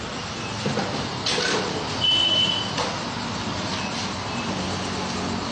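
Steady background of vehicle traffic with a couple of knocks about one and a half seconds in, then a short high beep just after two seconds, the loudest sound.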